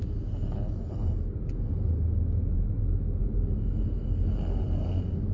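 Mahindra XUV300 driving at highway speed: a steady low rumble of engine and tyre road noise, with a hiss that swells twice, about half a second in and again around four and a half seconds in.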